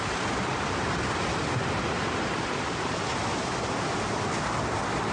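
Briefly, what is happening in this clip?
Ocean surf at night.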